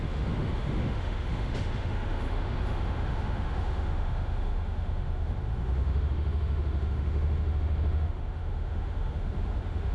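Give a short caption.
Steady cabin noise of a car driving on a city street: a constant low engine and road rumble with tyre hiss, heard from inside the car.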